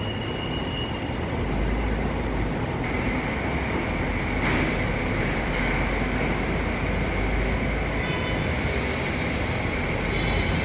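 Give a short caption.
Electric metro train at an elevated platform.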